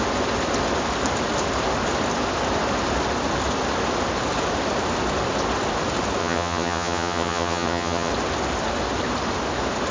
Soundscapes > Nature
A recording of a heavy shower from an open window.
heavy, open, Rain, rersidential, shower, window